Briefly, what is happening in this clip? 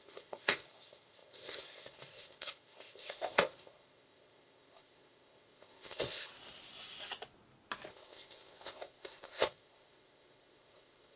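Cardboard packaging handled on a wooden desk: a boxed sports watch slid out of its printed outer sleeve and its black inner box opened, with intermittent scraping and rustling of card and several sharp taps and clicks as boxes are set down and the lid lifted.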